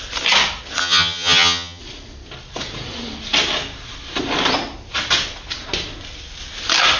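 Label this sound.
plastering trowel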